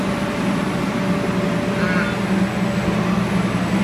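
Inflatable bounce house's electric air blower running with a steady drone.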